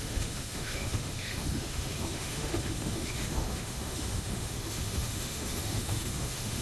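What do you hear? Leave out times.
Narrow-gauge steam locomotive heard close up at its smokebox front.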